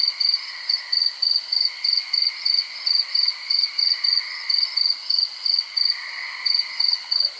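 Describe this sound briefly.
Night chorus.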